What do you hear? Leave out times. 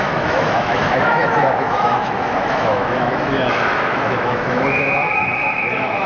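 Spectators talking and calling out in an ice hockey rink.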